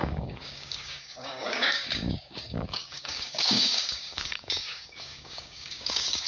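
Two dogs play-fighting, an eight-week-old Boston terrier puppy and a one-year-old dog: irregular dog vocal noises in uneven bursts, the loudest about two and a third and nearly four seconds in.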